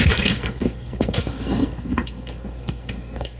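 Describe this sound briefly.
Handling noises on a workbench.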